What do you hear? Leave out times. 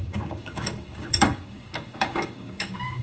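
Irregular clicks, knocks and rattles of an Aeron office chair's seat and tilt mechanism being handled and worked loose from the base, with a few sharper knocks now and then.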